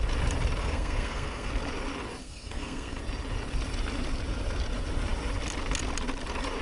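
Mountain bike riding fast down a dirt jump trail: a steady rumble and rattle of tyres and frame over the dirt, with a brief lull about two and a half seconds in.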